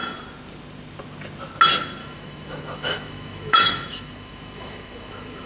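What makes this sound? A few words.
metal percussion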